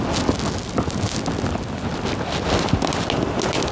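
Campfire crackling softly, with a cluster of sharper pops about three seconds in.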